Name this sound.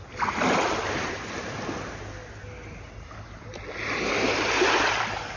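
waves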